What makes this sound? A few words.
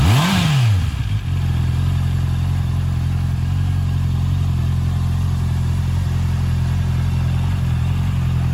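motorcycle engine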